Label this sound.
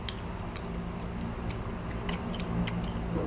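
chewing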